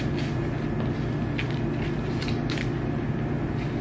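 Frozen banana peel being pried and torn off by hand: a few faint, scattered crackles and tearing sounds.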